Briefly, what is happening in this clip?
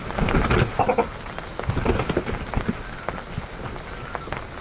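Two roosters fighting: quick scuffles of feet in the dirt and wings flapping in short flurries.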